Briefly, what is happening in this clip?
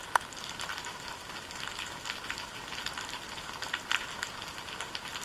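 Continuous faint underwater crackling with many scattered sharp clicks, heard through a camera's waterproof housing resting on the seabed.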